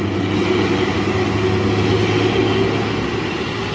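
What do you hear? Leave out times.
Diesel truck engines running steadily in slow traffic on a hill, a continuous low hum.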